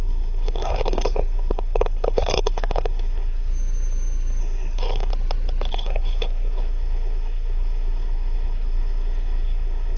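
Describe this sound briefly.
Car running, heard from inside the cabin.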